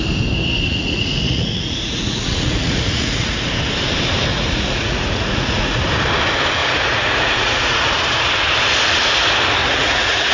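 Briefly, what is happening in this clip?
F-16 fighter jet's turbofan engine running up for takeoff.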